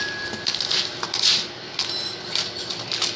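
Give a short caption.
Water buffalo's hooves clopping on brick paving as it walks.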